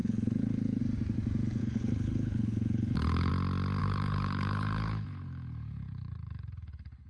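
Motorcycle engine running steadily. From about three seconds in it revs hard while the rear wheel spins in wet grass and mud, then it drops back and fades near the end.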